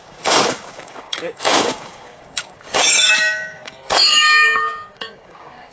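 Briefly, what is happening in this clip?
Semi-automatic pistol shots at steel plate targets, about eleven at an uneven pace with a couple of short gaps. Several hits ring on with a metallic ping.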